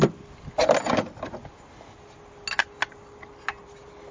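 Steel open-end wrench clinking and rattling on the metal fuel-pipe unions of a diesel engine's injectors. There are two clattering bursts in the first second and a half, then a few sharp single clicks.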